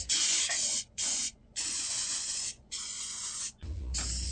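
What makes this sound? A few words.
aerosol spray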